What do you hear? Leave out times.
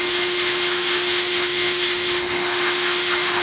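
Metro Vac Master Blaster 8 HP force dryer running steadily: a high motor whine over a strong rush of air, blowing out a Siberian husky's shedding undercoat.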